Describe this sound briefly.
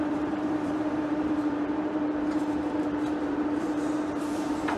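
Heavy-duty floor (face) lathe running: a steady hum over even machine noise.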